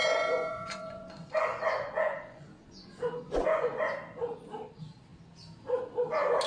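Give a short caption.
Dogs barking in repeated bouts.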